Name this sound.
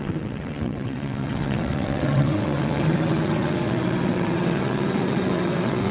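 tractor engine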